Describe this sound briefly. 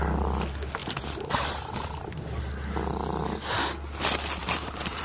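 A grey Scottish Fold cat purring steadily right at the microphone.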